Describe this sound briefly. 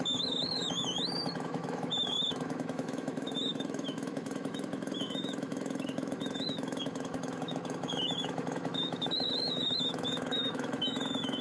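Maytag washing machine's small engine running steadily with the agitator disengaged, so it is running unloaded.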